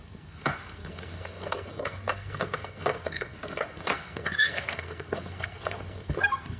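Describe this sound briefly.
Small hands tapping and handling a plastic toy: irregular light clicks and knocks.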